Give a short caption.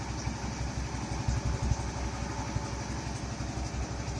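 Power rice thresher running steadily, its small engine and threshing drum going under load as rice stalks are fed in. The sound swells briefly a few times.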